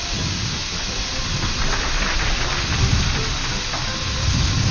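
Water spraying from a miniature fire-truck nozzle in a steady hiss.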